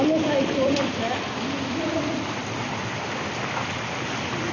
Mechelen, Belgique - Fountains
The Jef Denyn fountains. The stream is completely aleatory. At the beginning, a worried moorhen.
Mechelen, Belgium, 21 October 2018